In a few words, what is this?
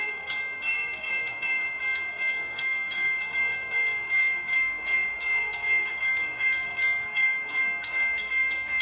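train horn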